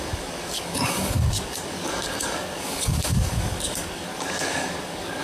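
Small sharp clicks and scratches of a metal pick scraping compacted grass and dirt out of a self-propelled lawn mower's wheel drive gear cog, with two short dull bumps.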